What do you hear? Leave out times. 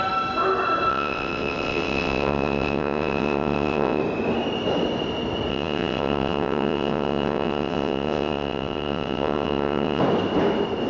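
R160 subway train pulling out of an underground station: wheels rumbling and clattering along the track, with a high steady squeal over it that shifts pitch a few times.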